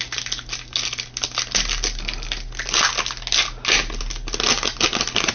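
Foil wrapper of a Topps Chrome trading-card pack crinkling in the hands as it is handled and torn open, an irregular run of crackles with the loudest about three and a half seconds in.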